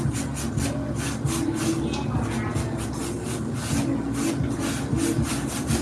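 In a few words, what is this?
drawing on paper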